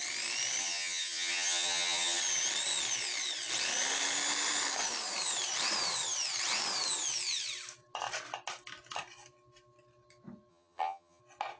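Corded electric hand drill with a thin twist bit drilling into a plastic bottle, its motor whine rising and falling as the trigger speed changes. It stops about eight seconds in, followed by a few light clicks and taps.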